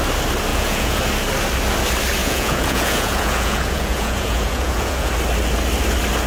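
Flash-flood water rushing fast through a street, a steady heavy wash with a low rumble underneath.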